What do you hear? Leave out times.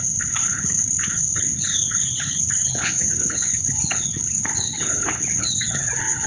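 Outdoor garden ambience: many short bird chirps and calls over a continuous high-pitched insect drone.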